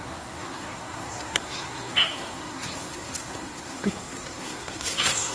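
Syrian brown bear cub scuffling in dry leaves and pine needles: mostly quiet, with a couple of brief high chirps and ticks, then a quick run of rustles and crackles from about four and a half seconds in.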